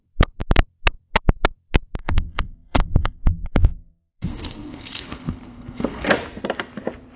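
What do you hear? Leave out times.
A hammer driving wooden parting bead strips into a window frame's slots.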